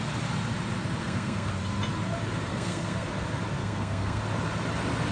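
Caterpillar 140K motor grader's diesel engine running steadily with a deep hum as the machine works past, growing a little louder toward the end as it comes closer.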